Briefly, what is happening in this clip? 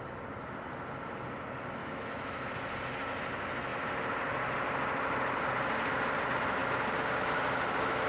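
Diesel semi truck with an empty-sounding dry van trailer driving slowly past.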